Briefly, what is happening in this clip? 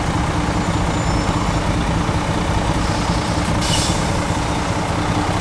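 City street traffic: a diesel coach and other vehicles driving past.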